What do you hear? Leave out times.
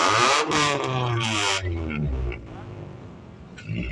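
Modified cars' engines revving as they drive slowly past, in about five loud surges whose pitch rises and falls, with crowd voices shouting.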